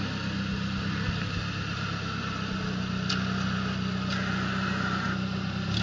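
Engine of a Suzuki Sidekick-based off-road buggy running steadily at low revs while it crawls across a steep bank, with a single sharp click about halfway; near the end the revs rise.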